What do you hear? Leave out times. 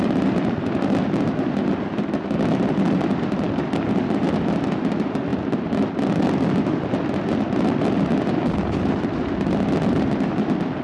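Aerial fireworks display: shells and crackling stars bursting in a rapid, unbroken barrage, loud and without pauses.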